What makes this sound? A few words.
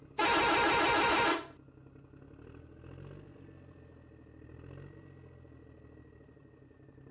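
vehicle horn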